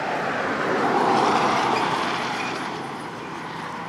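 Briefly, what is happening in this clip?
A road vehicle driving past.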